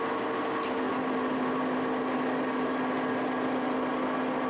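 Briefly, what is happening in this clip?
Lucas 42B-120 horizontal boring mill running, its 4-inch spindle turning.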